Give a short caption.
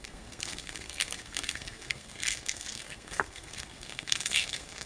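Tangled hook-and-loop (Velcro) straps being crumpled and pulled in the hands: a continuous run of irregular scratchy ripping and crackling.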